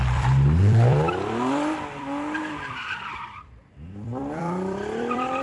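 Toyota Mark X's V6 engine revved hard while the tyres spin and squeal in a sliding turn. The revs climb about half a second in, drop away briefly about three seconds in, then climb again.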